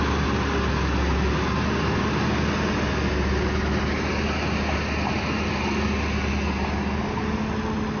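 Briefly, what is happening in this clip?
Heavy diesel trucks, a loaded tipper and a DAF tractor unit hauling dump trailers, rolling slowly past on a dirt road with their engines running in a steady low drone.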